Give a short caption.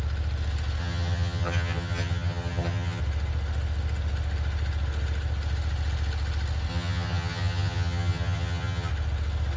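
The engine of a Hud-Son Oscar 336 bandsaw sawmill runs steadily.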